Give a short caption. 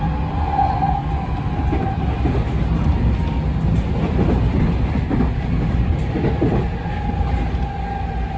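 Cabin running sound of a JR West 207 series electric train with Mitsubishi IGBT-VVVF inverters. A steady motor and inverter whine sits over rumbling wheels, with a few knocks from the rail joints.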